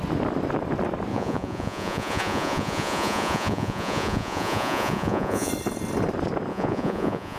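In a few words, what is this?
tram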